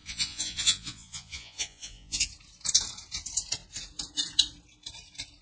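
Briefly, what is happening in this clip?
A paper candy wrapper crinkling and crackling as gloved fingers twist and peel it off a soft caramel cube. The crackles come in irregular runs with a few short pauses.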